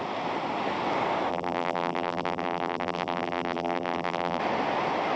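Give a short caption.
Ocean surf breaking on a beach.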